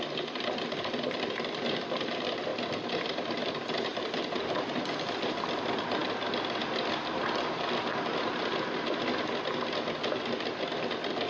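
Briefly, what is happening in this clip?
Water at a full rolling boil bubbling steadily in a stainless steel pot of eggs, with a fast, constant ticking running through the bubbling.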